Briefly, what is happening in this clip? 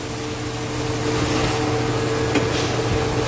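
Steady hissing rush of steam and water through a Dunham No. 1 steam trap on a test rig while it drains condensate into a sink, with a low steady hum beneath.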